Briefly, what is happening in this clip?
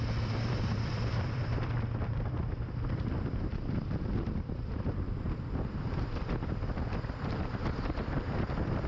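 LLY Duramax 6.6 L V8 turbo-diesel heard at the tailpipe while the truck drives, a steady low exhaust drone with wind buffeting the microphone. A faint high whistle rises and falls over it a few times.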